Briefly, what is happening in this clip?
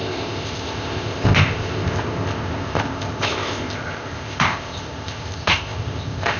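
Basketball bouncing on a concrete driveway.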